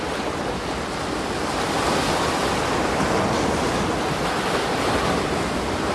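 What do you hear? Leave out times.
Soft ocean waves washing onto a beach.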